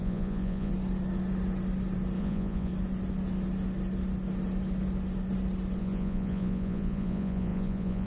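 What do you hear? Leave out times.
Bus engine running steadily with a constant low drone and road noise, heard from inside the driver's cab while driving.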